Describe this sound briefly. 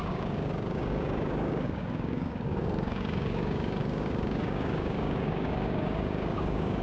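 Go-kart engine running hard through laps, heard close from on board the kart, with brief tyre squeals several times as the kart corners.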